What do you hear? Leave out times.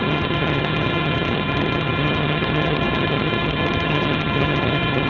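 Skywalker RC plane's motor and propeller running at a steady, unchanging pitch, with wind noise rushing over the onboard camera's microphone.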